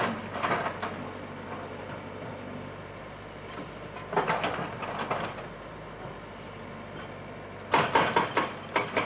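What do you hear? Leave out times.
Excavator-mounted hydraulic breaker hammering rock with rapid, even blows.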